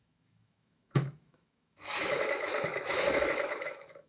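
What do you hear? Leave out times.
Sewing machine stitching lace trim onto fabric in short runs.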